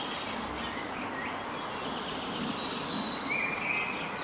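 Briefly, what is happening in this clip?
Songbirds chirping and singing in short repeated phrases over a steady outdoor background hiss.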